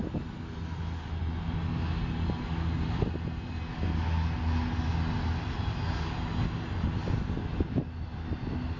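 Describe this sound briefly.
BNSF double-stack intermodal well cars rolling past close by: a steady low rumble and hum of steel wheels on rail, with occasional sharp knocks.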